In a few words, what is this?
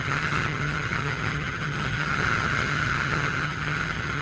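wind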